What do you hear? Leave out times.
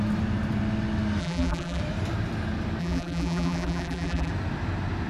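Komatsu PC220LC excavator's diesel engine running under load, with a steady hydraulic whine as the upper structure swings around.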